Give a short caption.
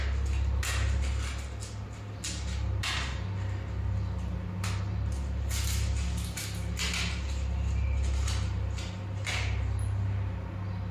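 Hands handling cardboard and plastic smartwatch packaging: irregular clicks, taps and rustles as the box's inner compartment and accessories are pulled out, over a steady low hum.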